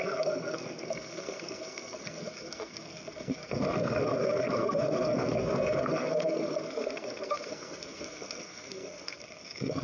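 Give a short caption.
Scuba diver's breathing heard underwater.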